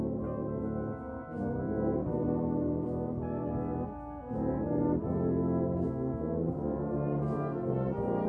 neoscenes: Anzac Day Salvation Army Band
Sydney NSW, Australia